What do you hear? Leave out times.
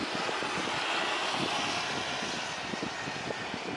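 Distant jet engines of a Citilink Airbus A320 running as it rolls along the runway.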